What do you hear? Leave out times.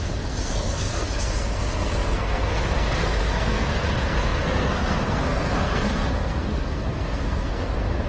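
CSX freight cars rolling past close by: a steady, loud rumble of steel wheels on the rails.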